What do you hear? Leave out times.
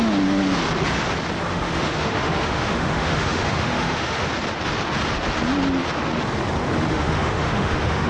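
2013 Kawasaki KX250F four-stroke single-cylinder engine revving up and down through the gears under heavy wind noise on the microphone.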